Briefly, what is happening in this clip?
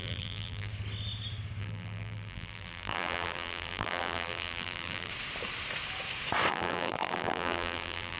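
Shotguns firing.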